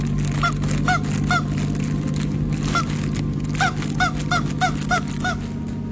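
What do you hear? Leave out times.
A series of short honking calls, about eleven in all: three close together, a single one, a quick run of six.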